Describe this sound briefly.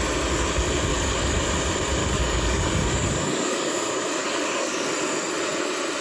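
Steady rushing noise of a handheld nozzle tool jetting at sawdust charcoal briquettes to light them.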